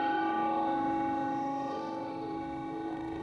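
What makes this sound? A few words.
church bell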